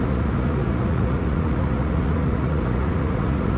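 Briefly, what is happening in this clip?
Airbus A320 cabin noise in flight, heard at a window seat: a steady, even roar of the jet engines and rushing air, with a faint low hum running through it.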